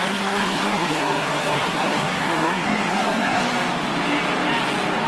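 A field of compact four-cylinder stock cars running together around the oval in a steady engine drone.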